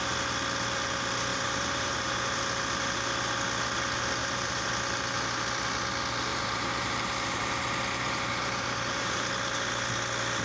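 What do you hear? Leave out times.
Engine of an Orkel MP2000 Compact silage baler-wrapper running steadily at a constant speed, its even drone unchanged throughout.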